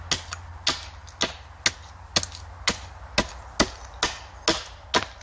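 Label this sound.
hatchet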